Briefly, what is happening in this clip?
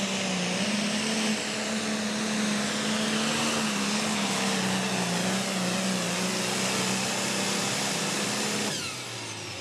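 Ford 9600 turbo-diesel pulling tractor under full load on a pull.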